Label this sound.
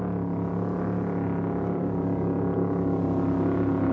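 powerboat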